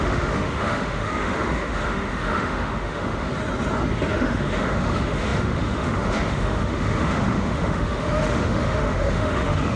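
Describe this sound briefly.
Freight train of intermodal container wagons passing through a level crossing.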